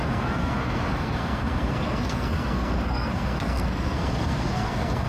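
A car engine idling steadily, a low continuous rumble, with a few faint clicks about midway.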